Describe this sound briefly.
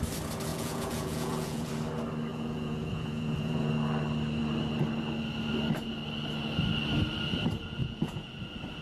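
c2c Class 720 Aventra electric multiple unit pulling out and gathering speed past the platform.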